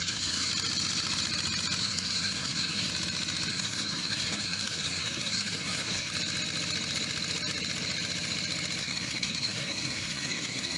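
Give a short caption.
Yanmar hand tractor's single-cylinder diesel engine running steadily under load, pulling a plow through paddy mud.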